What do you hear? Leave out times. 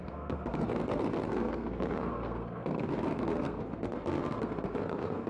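Aerial fireworks display: a dense, continuous barrage of cracks and bangs from many shells bursting at once.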